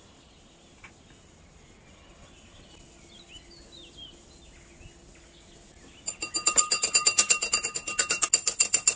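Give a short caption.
Fork beating an egg in a small glass bowl.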